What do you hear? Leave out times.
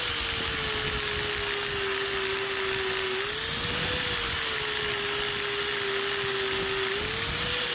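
A 4-inch angle grinder with an 80-grit flap wheel runs continuously, grinding the rubber side lugs off an RC crawler tire's sidewall.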